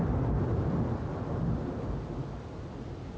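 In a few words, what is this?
thunder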